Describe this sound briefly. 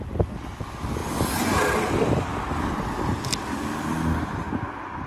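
BMW 4 Series coupé's exhaust as it pulls away and accelerates.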